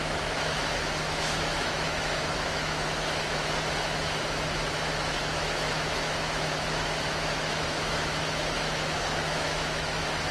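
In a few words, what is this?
machine noise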